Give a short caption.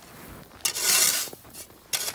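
Hand-cranked ice auger boring through ice: a continuous rasping scrape of the cutting blades, broken by several short pauses between turns.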